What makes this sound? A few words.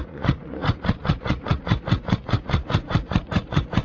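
paintball gun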